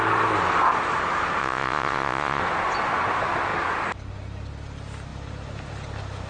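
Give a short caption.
Steady road traffic noise from passing cars.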